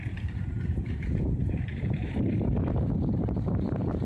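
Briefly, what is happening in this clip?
A large vehicle's engine running.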